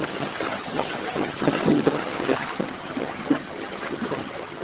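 Draft horses, a wagon team and saddle horses wading through a shallow creek: irregular hoof splashes and knocks over sloshing water, the loudest cluster about two seconds in.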